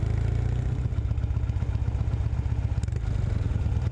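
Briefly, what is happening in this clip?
Classic British parallel-twin motorcycle engine, heard from the bike itself while it is ridden, over wind and road noise.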